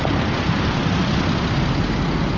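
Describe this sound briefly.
An engine running steadily.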